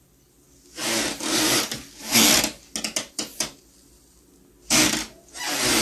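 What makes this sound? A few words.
handling noise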